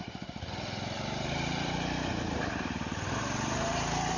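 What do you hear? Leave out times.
Small engine of a homemade go-kart running under load as the kart drives.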